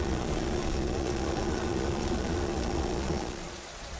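A steady hum with a few held tones, fading out shortly before the end.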